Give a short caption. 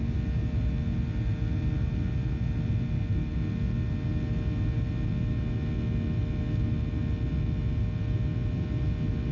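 A Boeing 737-700's CFM56-7B turbofan engines at high takeoff and climb thrust, heard from the cabin over the wing. A steady deep rumble carries a set of steady buzzsaw tones from the engine fan.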